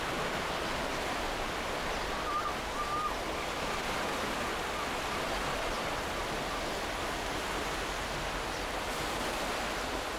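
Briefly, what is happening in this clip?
Steady rushing noise of surf washing in, like an ocean-waves ambience track, swelling and easing gently.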